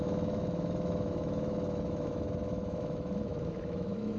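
Small boat's motor running steadily under way, with a strong steady tone that drifts slightly lower; it cuts off abruptly near the end.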